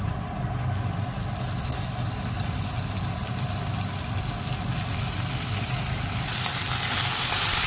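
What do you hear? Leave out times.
Sliced pork frying in hot oil in a frying pan.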